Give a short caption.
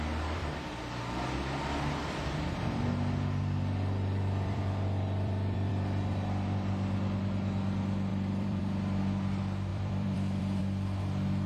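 Concrete pipe making machine running: a steady motor hum with a gritty rattling noise over it. The hum's pitch steps up and down a few times.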